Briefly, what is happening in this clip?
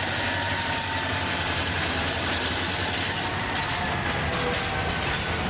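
EMD GP38-2 and GP40-2 diesel locomotives moving slowly past at close range, their two-stroke V16 engines running with a steady low rumble.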